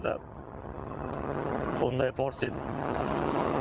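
A road vehicle approaching on the road, its noise growing steadily louder over about three and a half seconds.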